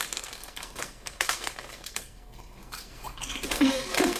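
Crunching and crinkling: a crispy snack being chewed up close while its foil snack bag is handled, many small irregular crackles. A short voice sound comes in near the end.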